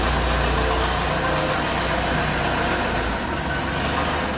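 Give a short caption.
Zetor 7711 tractor's four-cylinder diesel engine starting from cold in about −15 °C frost.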